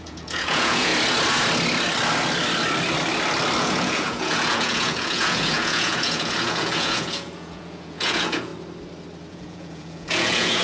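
Tractor-driven 4-inch PTO wood chipper chewing through a load of brush, loud for about seven seconds, then running empty on the tractor's engine with two short bursts of chipping near the end. The thickest piece is about the maximum size this 4-inch chipper takes.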